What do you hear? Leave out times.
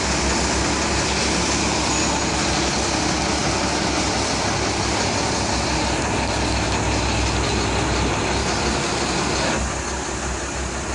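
Heavy diesel truck engine idling steadily, a low rumble under a constant hiss.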